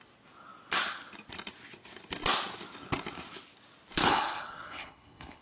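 Plastic DVD case being handled: three sharp plastic clacks about a second and a half apart, the last the loudest, with softer clicks between.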